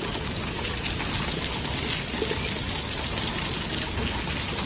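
Steady rush of storm water pouring down, a continuous noise without a break.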